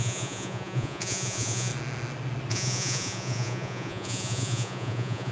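TIG welding arc hissing in a series of short bursts, about four tack welds roughly a second and a half apart, joining pie-cut sections of exhaust pipe. A steady low hum runs underneath.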